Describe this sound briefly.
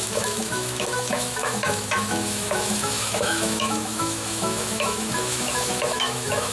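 Chopped red onion, garlic and ginger sizzling and frying in a nonstick pan while being stirred with a wooden spatula. The spatula scrapes and clicks against the pan again and again.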